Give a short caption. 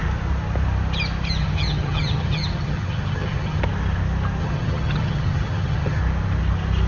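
Small birds chirping.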